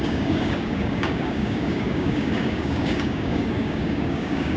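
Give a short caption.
WAP-5 electric locomotive standing with its machinery running: a steady hum and rush with a faint steady tone underneath, and a few light clicks.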